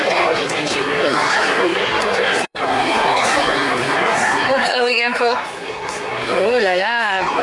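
Voices chattering in a busy indoor hall, with a brief drop-out to silence about two and a half seconds in.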